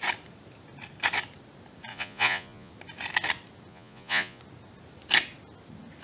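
Lemon peel rubbed against a small stainless steel hand grater, zesting it: about seven short scraping strokes, roughly one a second.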